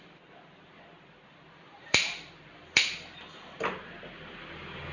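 Grooming scissors snipping dog hair: three sharp snips, two strong ones about a second apart starting around two seconds in, then a softer one a little later.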